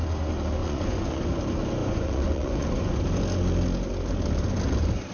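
Sirio TT85 100cc two-stroke kart engine running at low revs as the kart rolls slowly down the pit lane, then cutting out abruptly about four and a half seconds in as the kart comes to a stop.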